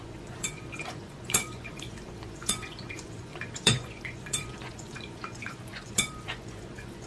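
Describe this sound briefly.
Spoon pressing boiled mandarin pulp through a metal mesh sieve into a glass bowl: wet scraping and dripping with irregular clicks as the sieve knocks against the glass.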